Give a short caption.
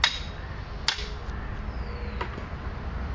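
Machete chopping into a bamboo pole.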